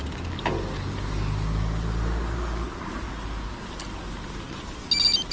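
Low rumble of a bicycle rolling over grass, with wind buffeting the microphone. A brief high chirp comes near the end.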